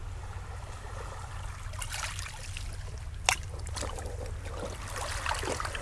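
Small lake waves lapping and trickling over a pebble beach in shallow water, with a steady low rumble underneath and one sharp click about three and a half seconds in.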